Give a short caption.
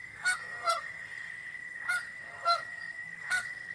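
Canada goose giving repeated short honks, each falling in pitch, often in quick pairs.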